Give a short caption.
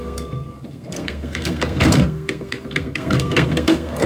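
VHS player's tape mechanism working.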